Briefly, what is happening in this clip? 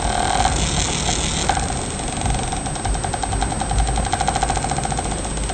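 Small unipolar stepper motor stepping rapidly under microcontroller control, a fast, even ticking buzz.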